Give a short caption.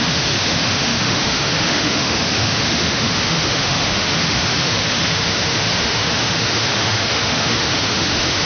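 Steady loud din of a trawler's fish-processing deck: conveyor and processing machinery running with water pouring and splashing, over a faint low hum.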